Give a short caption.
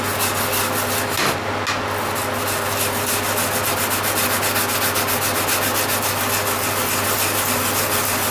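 Japanese mountain yam (yamaimo) being grated on a plastic grater, a steady run of rapid wet rasping strokes.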